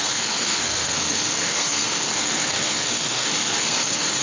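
Cluster beans sizzling in a hot iron kadhai as they are dry-roasted, the water cooked off: a steady, even hiss.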